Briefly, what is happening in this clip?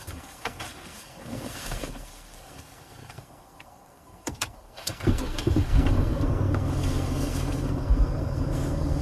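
Car engine started: a few faint clicks.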